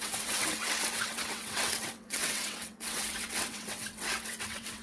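Aluminium foil crinkling and crackling as gloved hands crumple it and press it down around the rim of a plastic container, in an irregular run with brief pauses about two and three seconds in.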